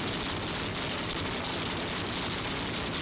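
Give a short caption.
Engine of a 1969 Camaro no-prep drag race car idling loudly and steadily at the starting line.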